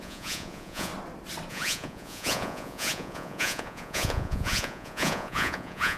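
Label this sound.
scrubbing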